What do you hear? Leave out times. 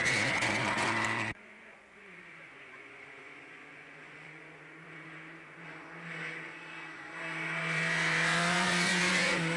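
Hillclimb race cars at full throttle on a wet road: one car passes loud and close.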